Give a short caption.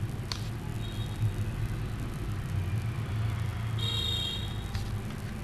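A steady low rumble runs underneath.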